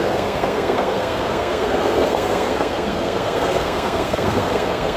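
Fishing boat's engine running steadily, with water and wind noise around the hull, as a continuous even noise with no separate events.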